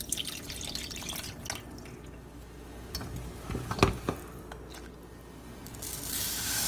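Water boiling in a saucepan, bubbling with scattered small pops, with a sharp knock about three and a half seconds in and a brief hiss about a second long near the end.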